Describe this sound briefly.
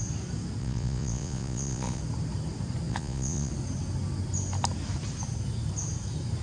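Outdoor forest ambience.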